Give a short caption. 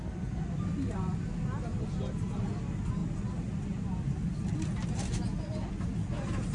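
Boeing 787 cabin ambience during boarding.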